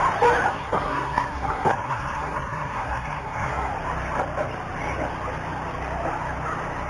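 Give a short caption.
Electric 1/8-scale RC truggies racing on a dirt track: brushless motors whining up and down in pitch as they throttle, with tyre noise and a few sharp knocks.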